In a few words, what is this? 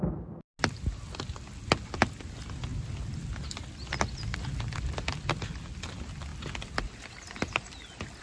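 thunder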